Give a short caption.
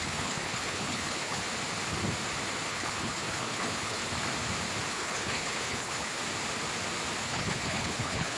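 Wide, multi-tiered waterfall pouring over rock into its pool: a steady, even rush of falling water.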